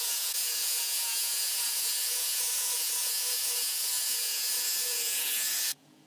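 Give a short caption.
Handheld angle grinder with a sanding disc running steadily with a high motor whine, the disc hissing against the wood it is sanding.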